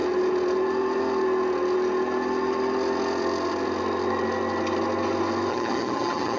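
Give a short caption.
Rally car engine running hard at high revs, heard from inside the stripped cabin, its note holding fairly steady with small rises and falls, over a constant rattle and crunch of gravel under the car.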